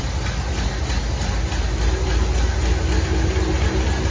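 A 1973 Corvette's carbureted V8 running steadily on its first start in three years, fed fresh gasoline mixed with a little two-stroke oil.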